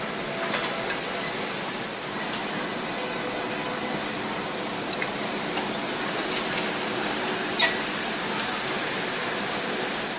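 Steady machinery hum on an engine production line, with a few light metallic clicks and one sharper clank about seven and a half seconds in.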